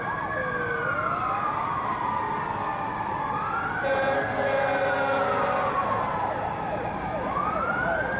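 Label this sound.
siren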